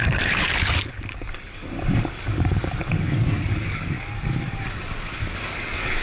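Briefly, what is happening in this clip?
Whitewater rushing and splashing close on the camera as a kayak runs a rapid.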